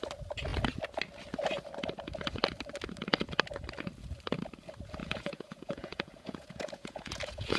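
Long-distance skates on clear black lake ice: blades scraping and the skating poles striking the ice, heard as a rapid, irregular run of sharp clicks and knocks over a faint steady hum.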